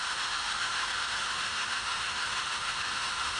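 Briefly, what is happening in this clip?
Small plastic spur gears of a homemade RC truck's drivetrain whirring with a fast, even clicking as the driveshaft turns the front and rear axles.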